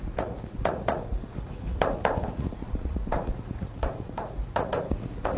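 Chalk scratching and tapping on a chalkboard as words are written by hand, in a string of short strokes about two a second.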